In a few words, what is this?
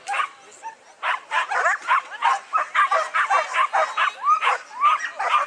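dog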